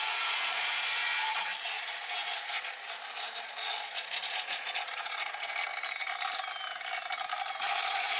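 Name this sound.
angle grinder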